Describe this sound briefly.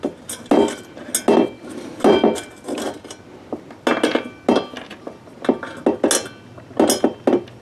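Steel washers and a bolt clinking against a painted square steel tube as they are fitted through its hole by hand. The clinks come irregularly in clusters, each with a short metallic ring.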